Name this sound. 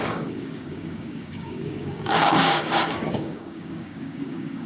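dough cutter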